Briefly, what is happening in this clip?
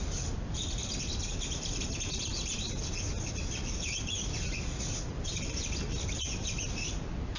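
Soapy sponge scrubbing a foam-covered car tyre and wheel: a dense, crackly rubbing with two short breaks.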